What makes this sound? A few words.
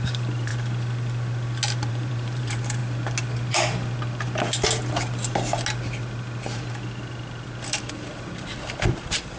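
camera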